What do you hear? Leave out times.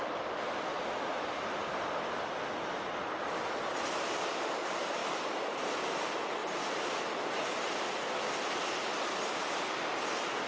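Trains running across a railway bridge: steady wheel-and-rail noise.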